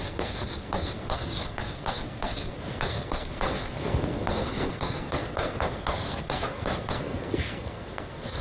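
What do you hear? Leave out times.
Chalk writing on a chalkboard: quick taps and scratchy strokes in rapid runs.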